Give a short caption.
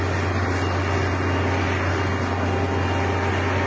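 Rotary snow blower cutting through deep snow on a mountain road: a loud, unchanging engine drone with a steady low hum over a dense rushing noise.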